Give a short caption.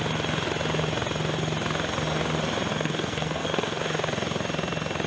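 Military helicopter in flight: rotor blades beating in a rapid, even rhythm over the steady hum of the turbine engines.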